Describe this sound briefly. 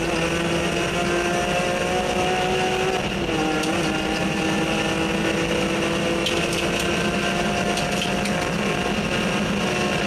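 BMW E46 M3 race car's engine running hard at high revs on a flying lap, heard from inside.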